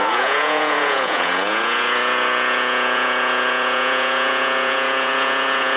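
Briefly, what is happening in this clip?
Portable fire pump engine running at high speed, pumping water through the hose lines during a fire-sport attack.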